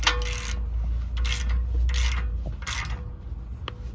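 Ratchet wrench with a 19 mm socket running a castle nut down onto a tie rod end stud. It makes a run of short, raspy ratcheting strokes, about one every three-quarters of a second.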